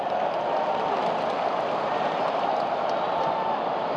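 Large football stadium crowd during live play: a dense, steady mass of voices from the stands, with no single event standing out.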